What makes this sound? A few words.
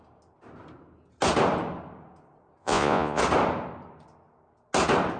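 gunshot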